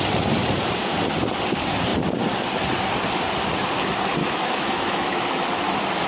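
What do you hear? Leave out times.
Steady splashing of a pond fountain, an even rushing of falling water, with a few faint knocks.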